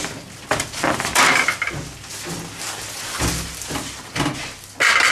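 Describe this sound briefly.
Irregular clattering and scraping as sticky feed-patty dough is worked by hand out of a large metal pot and onto a scale and metal worktable, with clear plastic bags rustling.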